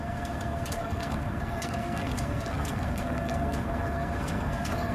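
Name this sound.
motorcycle engine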